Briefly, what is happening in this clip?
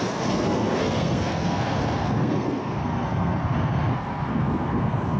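Airbus A320 jet engines passing close overhead on short final. The sound is loud.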